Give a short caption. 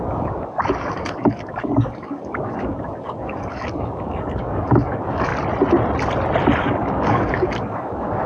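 Sea water lapping and gurgling against a small boat's hull, with a steady wash of waves and wind.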